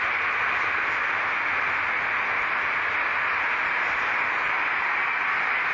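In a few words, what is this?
noise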